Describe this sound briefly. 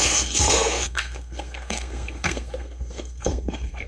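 Close-up eating sounds: a mouthful of noodles being taken and chewed.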